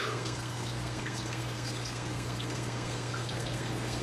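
Aquarium filter running: a steady low hum with faint scattered dripping and trickling of water. A brief, louder noise comes right at the start.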